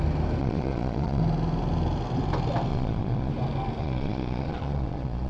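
Motor vehicle engine running close by, a low steady hum, with a couple of short knocks from street activity.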